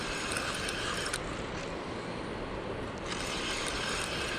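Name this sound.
fishing reel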